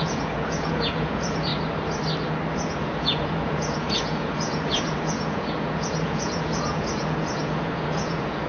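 Sparrows chirping: quick runs of short, high, downward-sliding chirps throughout, the sharpest about a third of the way in, over a steady outdoor background hiss with a faint low hum.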